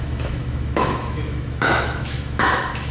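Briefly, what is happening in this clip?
Pickleball paddles striking a hard plastic pickleball in a fast rally.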